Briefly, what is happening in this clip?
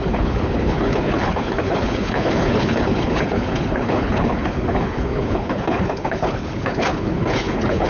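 Passenger coaches rolling past close by, their steel wheels clicking and clacking on the track over a steady rumble.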